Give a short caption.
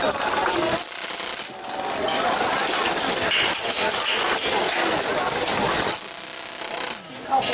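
Airsoft (BB) guns firing in rapid bursts: fast, ratchet-like clicking from the electric gearbox, in several stretches broken by short pauses.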